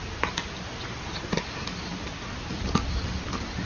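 Bernedoodle puppy chewing on a hard chew bone: scattered sharp clicks of teeth on the bone, a few to the second at most, over a faint low hum.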